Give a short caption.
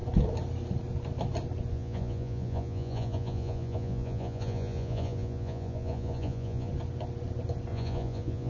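Typing on a computer keyboard.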